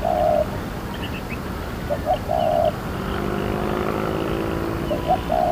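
Spotted dove cooing: three phrases about two and a half seconds apart, each two quick short notes and then a longer held coo. Faint chirps of small birds sit behind it.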